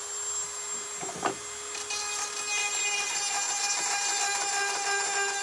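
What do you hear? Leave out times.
Dremel rotary tool with a grinder tip running at a steady high speed, grinding built-up old glue out of a wooden drawer joint.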